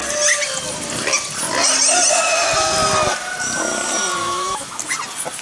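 Hungry pigs squealing at feeding time: several long, harsh calls, loudest in the middle.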